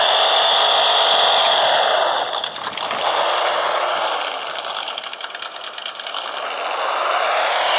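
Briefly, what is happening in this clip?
Simulated truck engine sound from a PRC QX-4 mini rock crawler's onboard sound module, played through its small speaker, revving up and dropping back several times as the throttle is worked, together with the whine of its electric drive.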